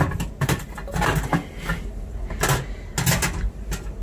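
Irregular light metal clicks and taps from handling a Lixada folding steel firebox stove as its top grill is set in place.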